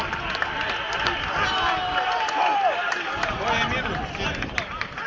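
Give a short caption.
Several voices shouting and cheering at a goal, calls overlapping, with a few sharp knocks in among them.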